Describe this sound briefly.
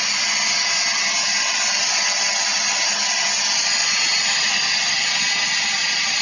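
A few handling clicks.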